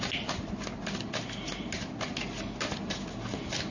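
A tarot deck being shuffled by hand: a run of irregular card clicks and flicks.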